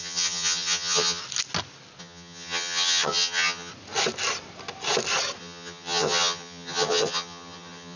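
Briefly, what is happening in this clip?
Knife cutting vegetables on a wooden cutting board, zucchini among them.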